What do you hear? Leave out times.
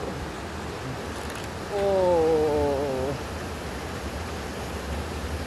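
Steady rush of a rocky creek running through rapids.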